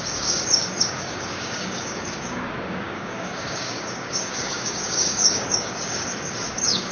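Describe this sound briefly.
Bananaquits singing: fast runs of very high, thin notes, each slurring sharply downward, in two long bursts.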